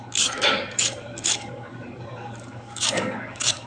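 Crisp deep-fried potato fritter (aloo nashta) crunching and crackling as a fork works into it: a quick run of sharp crunches in the first second and a half, then a couple more near the end. The crisp sound is the sign that the fritter is fried golden and crunchy right through.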